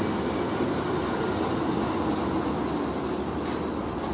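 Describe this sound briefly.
Heavy diesel trucks running past on a toll road.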